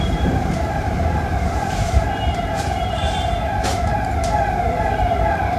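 A siren sounding steadily, its pitch wavering up and down over and over, with a few light clicks.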